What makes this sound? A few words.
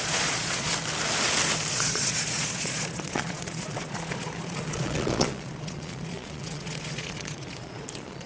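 plastic bag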